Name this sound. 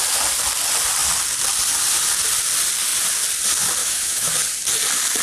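packaging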